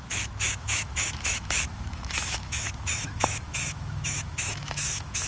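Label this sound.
spray can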